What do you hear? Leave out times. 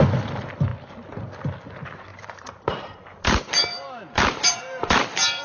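Strings of gunshots from a 3-gun competitor's firearm, many in quick pairs.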